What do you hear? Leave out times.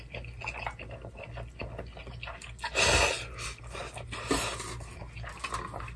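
A person slurping Chapagetti instant black-bean noodles.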